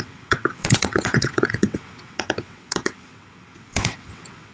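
Typing on a computer keyboard: a string of short, irregular key clicks, with a louder double click about four seconds in.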